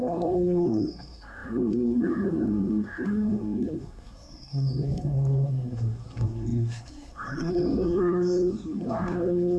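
A person humming a tune in drawn-out phrases, while a small bird gives a short, high, falling whistle three times.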